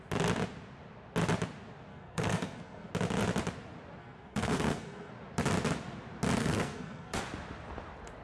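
Daytime aerial fireworks shells bursting in a steady run, about one loud bang a second, eight in all, each a quick cluster of cracks, with echo rolling between them.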